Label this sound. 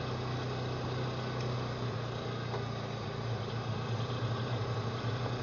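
utility vehicle engine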